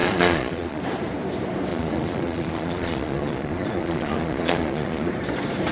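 Steady rumble of tunnel car wash machinery, with a couple of sharp clanks and a brief high hiss about halfway through.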